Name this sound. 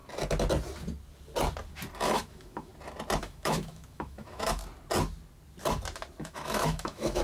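woodworking hand tools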